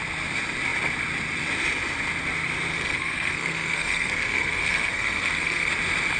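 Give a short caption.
Outboard motorboat running at speed: the engine and the rush of its wake and spray make one steady noise.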